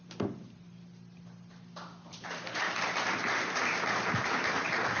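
Audience applause that starts about halfway through and runs on, a dense patter of many hands clapping. A single sharp knock comes just before, under a low steady hum.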